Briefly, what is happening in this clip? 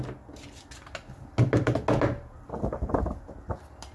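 Stiff sand-painting card handled and tapped on a tabletop to shake off loose coloured sand.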